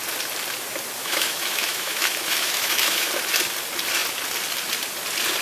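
Soft, irregular crackling and rustling of thin plastic gloves and plastic sheeting as hands handle and tilt a wet acrylic-pour canvas.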